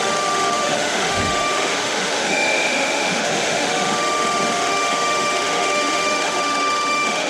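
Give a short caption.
Handheld hair dryer running steadily, blowing air across wet acrylic paint on a canvas: an even rush of air with a steady motor whine.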